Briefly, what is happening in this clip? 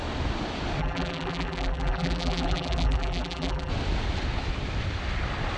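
Steady wind noise on the microphone over small waves washing across a flat rock shelf at the water's edge.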